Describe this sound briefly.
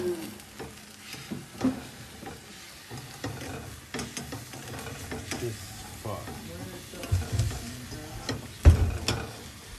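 Eggs sizzling in a stainless-steel frying pan while a metal slotted spatula scrapes and taps against the pan, working loose egg stuck to the bottom.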